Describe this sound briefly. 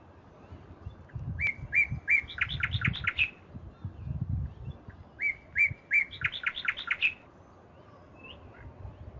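Songbirds chirping in quick trilled bouts of rapidly repeated notes.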